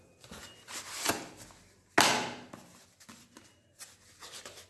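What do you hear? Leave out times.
Plastic packaging crinkling and rustling as a sealed mouse packet is opened, with cardboard box and insert being handled. The sounds are irregular crinkles and short taps.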